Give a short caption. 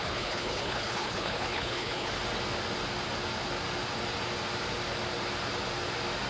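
Loud, steady rushing noise with a faint steady hum underneath, unchanging throughout.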